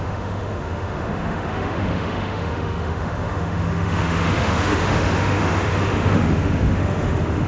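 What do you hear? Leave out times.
Atlantic Ocean surf breaking on a beach: waves wash in as swells of rushing noise that rise and fall.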